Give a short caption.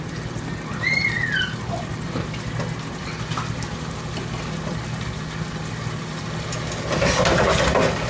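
Food frying in hot oil in a pan, a faint steady sizzle.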